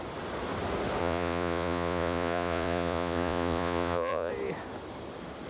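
Rapids of a fast-flowing river rushing over rocks: a loud, steady rush of water. A brief voice is heard about four seconds in.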